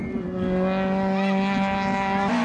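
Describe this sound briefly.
Rally car engines revving hard on a stage, pitch climbing under acceleration and dropping at each gear change, with tyre noise.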